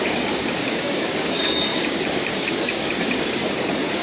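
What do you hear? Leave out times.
Datanla waterfall's white water cascading over rocks: a steady, loud noise of rushing water.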